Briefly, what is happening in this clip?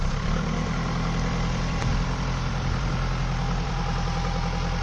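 JCB backhoe loader's diesel engine running as the machine works soil with its front bucket.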